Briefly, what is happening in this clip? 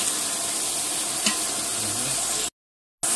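Shredded cabbage, carrots, capsicum and peas sizzling in hot oil in a large steel pot as they are stir-fried with a slotted metal spatula.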